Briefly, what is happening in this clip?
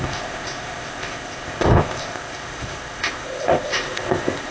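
Plastic glove box of a 2020 Toyota Corolla knocking and clicking as it is handled and refitted into the dashboard: scattered single knocks.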